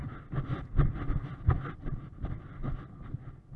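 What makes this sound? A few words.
footsteps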